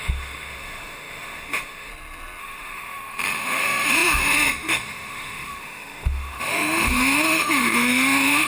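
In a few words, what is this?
dirt bike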